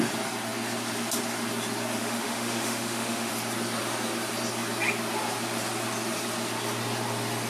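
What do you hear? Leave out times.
Steady mechanical hum of a running machine such as a fan or refrigeration unit.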